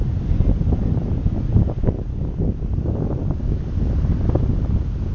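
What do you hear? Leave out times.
Wind buffeting the microphone of a handheld camera in uneven gusts, a low rumble.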